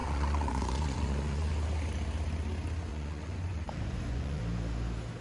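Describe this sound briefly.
Urban street ambience dominated by road traffic.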